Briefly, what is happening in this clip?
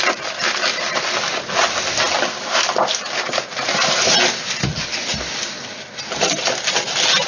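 Hands handling and opening a cardboard trading-card box and its foil-wrapped card packs: fairly quiet, irregular crinkling and rustling with light cardboard taps.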